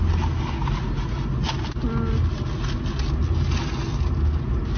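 Steady low rumble of a car interior with the engine running, under small rustles and clicks of food being handled and eaten. A short hummed voice sound about two seconds in.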